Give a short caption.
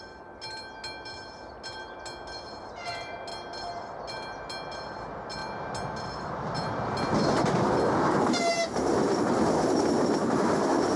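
A classic electric level-crossing warning bell rings with rapid, evenly repeated strikes.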